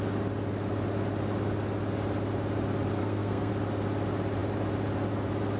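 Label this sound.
boat engine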